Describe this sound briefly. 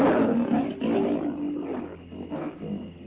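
A lion roaring.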